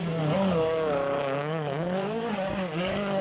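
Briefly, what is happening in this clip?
World Rally Cars' turbocharged 1.6-litre four-cylinder engines at full attack on a tarmac stage, revving hard with rapid gear changes so the engine note keeps sweeping up and dropping back, over several passes one after another.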